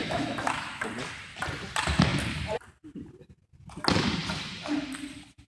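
Table tennis ball clicking off paddles and the table during a rally. Voices ring out twice, echoing in a large hall.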